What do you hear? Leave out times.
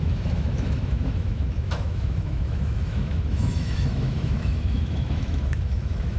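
Slow CSX freight train rolling past: a steady low rumble of freight-car wheels on rail.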